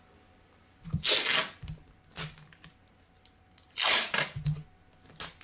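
Tape being pulled off the roll and torn into strips: two long, loud rips about two and a half seconds apart, with a few shorter crackles of tape between them.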